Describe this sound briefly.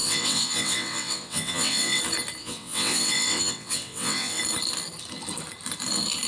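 Sticky slime worked by hand, giving a few short clicks.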